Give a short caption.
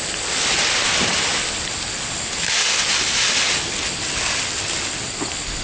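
Steady high-pitched insect drone.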